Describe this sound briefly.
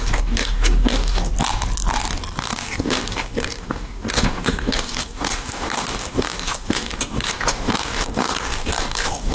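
Close-miked crunching of dry, uncooked basmati rice being chewed: a fast, irregular run of sharp crunches.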